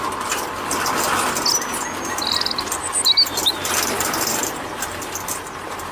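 Small birds chirping a few times in the middle, including one short trill, over a steady background hiss.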